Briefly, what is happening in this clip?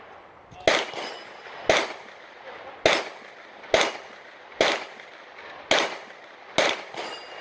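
Gunfire from several shooters at a busy shooting range.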